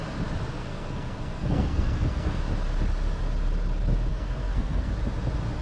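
Inside the cabin of a Tata Punch AMT, the 1.2-litre three-cylinder petrol engine runs with a low, steady hum under the rush of the air-conditioning blower on full. The low rumble grows a little stronger about a second in.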